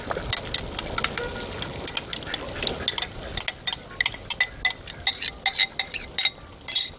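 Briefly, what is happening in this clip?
Metal spoon beating a thick yellow mixture in a glass bowl, clinking quickly and steadily against the glass for most of the stretch.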